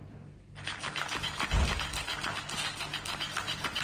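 Pressure-activated electric flopping fish cat toy wiggling, its tail slapping quickly and evenly on the floor. The tapping starts about a second in, and there is one dull thump just before two seconds.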